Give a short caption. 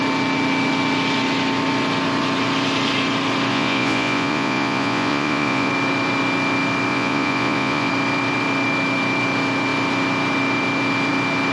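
Sawmill's stationary diesel engine running steadily under load, driving the mill.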